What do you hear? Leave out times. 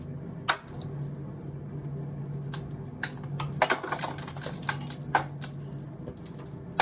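Loose mortar and sandstone bits being scraped and pulled by hand from a hole in a stone foundation wall.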